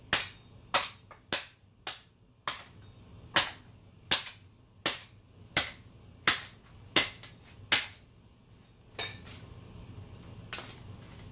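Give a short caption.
A hand tool repeatedly striking a cell phone on a concrete floor.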